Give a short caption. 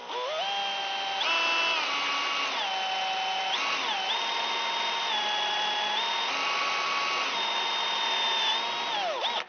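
Cordless drill boring holes through a steel plate, in two long runs: the motor's whine shifts up and down in pitch with the trigger during the first.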